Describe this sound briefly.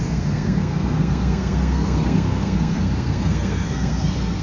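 Go-karts running laps of an indoor track: a steady low rumble fills the hall, and a few brief rising and falling high sounds come as karts pass near.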